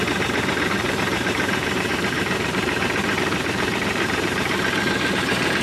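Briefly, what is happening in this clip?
Tractor engine running steadily, driving a sprayer tank's diaphragm pump through the power take-off to keep a thick paint-and-water mix stirred. The pump is under heavy strain from the paint.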